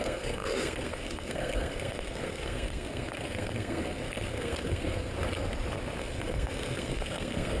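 Mountain bike riding over a dry dirt and gravel singletrack: a steady crunch and hiss of tyres on the trail, with scattered small clicks and rattles from the bike and stones, and one louder knock under a second in.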